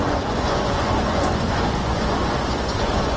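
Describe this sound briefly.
Steady heavy rain, a dense even hiss.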